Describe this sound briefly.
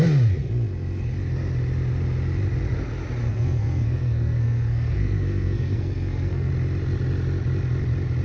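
BMW S1000R's inline-four engine running at low speed.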